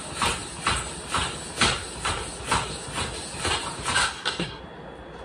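Hand floor pump worked in quick strokes, about two a second, each stroke a short whoosh of air into a dirt bike tyre that is now taking air. The strokes stop shortly before the end.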